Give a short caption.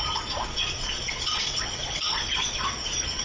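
Whisking a lemon and olive oil vinaigrette by hand in a small bowl: scattered clinks and scrapes of the utensil against the bowl as the dressing is worked into an emulsion.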